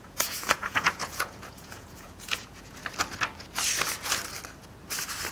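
Sheets of paper and the pages of a spiral-bound booklet being handled and turned on a table: irregular bursts of rustling and crackling, starting about half a second in.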